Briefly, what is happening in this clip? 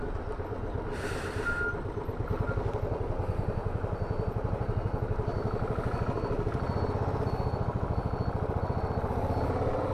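Single-cylinder engine of a Royal Enfield Standard 350 motorcycle running steadily as the bike rides along, heard from on the bike.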